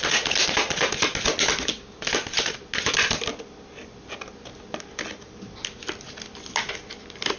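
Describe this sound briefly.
Tarot cards being shuffled and handled in bursts of rapid, crackly flicking.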